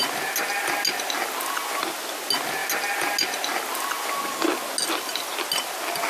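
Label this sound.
tea cup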